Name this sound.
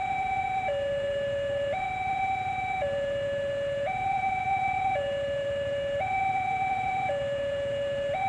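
level-crossing alarm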